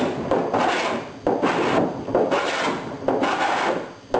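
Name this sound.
hand plane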